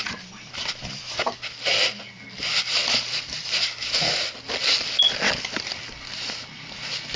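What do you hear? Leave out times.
Glossy art cards and cardboard from a boxed Blu-ray set being handled and shuffled: repeated rustles, scrapes and light taps.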